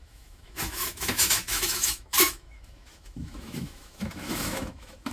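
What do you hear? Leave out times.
Hand tools and metal parts knocking and clattering as they are picked up and moved about on a workbench, with rustling between the knocks.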